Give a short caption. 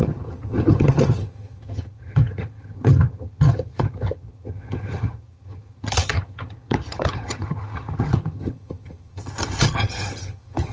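Cardboard MacBook Air box being unpacked by hand: lid and inner tray sliding, scraping and rustling in short bursts.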